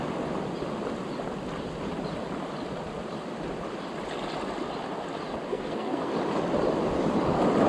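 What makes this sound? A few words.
surf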